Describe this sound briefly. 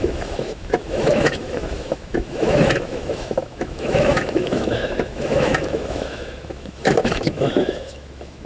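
Small tiller outboard motor being pull-started cold.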